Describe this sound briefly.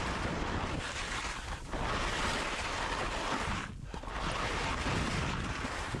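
Skis scraping and carving through soft spring corn snow.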